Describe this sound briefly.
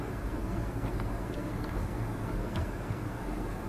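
A steady low hum of background noise.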